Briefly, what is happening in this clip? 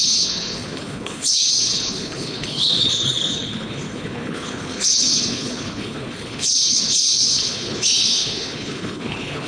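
Chalk strokes on a chalkboard.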